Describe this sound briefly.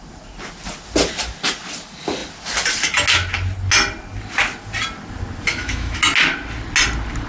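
Scattered clicks, taps and knocks of a small hand tool and bicycle parts being handled while the front brake of a bicycle is adjusted.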